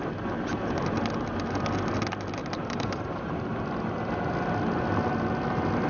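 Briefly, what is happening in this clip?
Car cabin noise while driving on a wet road: a steady drone of engine and tyres on wet pavement.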